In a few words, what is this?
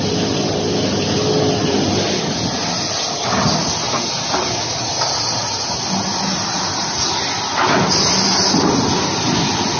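paper machine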